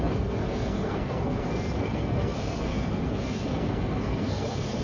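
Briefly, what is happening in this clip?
Vintage narrow-gauge Manx Electric Railway tram running along the track, heard from aboard: a steady rumble of wheels on rail with scattered rail-joint clicks.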